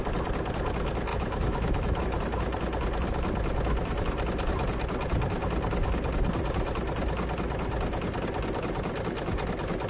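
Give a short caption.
A boat's engine running steadily under way, a rapid even mechanical beat over a low rumble, heard from on board.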